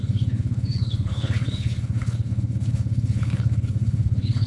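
A few faint, short bird chirps over a steady low hum with a fast, even pulse.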